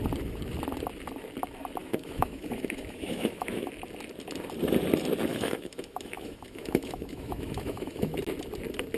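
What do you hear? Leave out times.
Mountain bike tyres crunching over a loose gravel and rocky trail, with frequent small clicks and knocks from stones and the bike rattling.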